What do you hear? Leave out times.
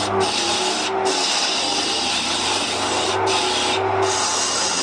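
A turning tool cutting a spinning pine-and-walnut vase blank on a wood lathe: a steady scraping hiss of the steel on the wood over the faint hum of the lathe, broken by a few very short gaps.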